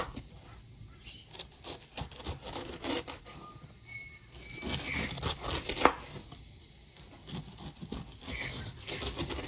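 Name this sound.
knife chopping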